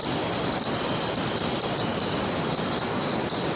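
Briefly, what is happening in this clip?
Steady chorus of tropical forest insects, a pulsing high buzz, over an even rushing noise.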